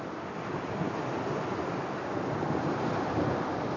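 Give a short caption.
Small ocean waves breaking and washing up a sandy beach.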